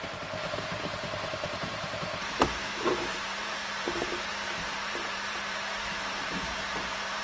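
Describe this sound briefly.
Water simmering in a steel pot on an induction hob, with a faint steady hum.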